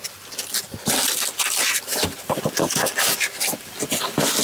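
Styrofoam packing blocks and plastic-wrapped parts being handled and pulled apart: a string of irregular scrapes, squeaks and crinkles.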